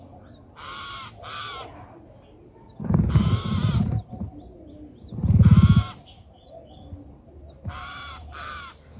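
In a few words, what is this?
crow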